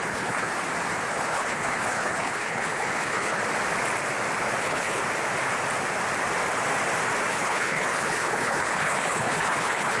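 Fast mountain stream rushing and splashing over boulders, a steady rush of white water that grows slightly louder in the second half.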